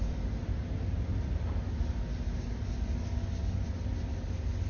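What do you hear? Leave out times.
Steady low rumble of workshop background noise.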